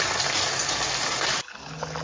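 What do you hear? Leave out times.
Egg and ham frying in a pan: a steady sizzle with a few knocks of the utensil against the pan.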